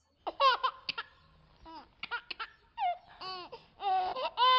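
A young child laughing, high-pitched, in a string of short giggles and squeals.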